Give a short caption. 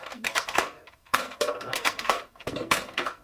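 Plastic Nerf Strike Elite Disruptor blaster being worked by hand after a jam.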